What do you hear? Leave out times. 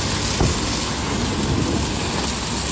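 High-pressure car-wash hose spraying water onto a car.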